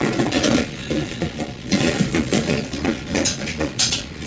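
Spent airsoft shotgun shells and their box clattering as they are handled and gathered up by hand: an irregular run of light knocks and rattles with a few sharper clicks.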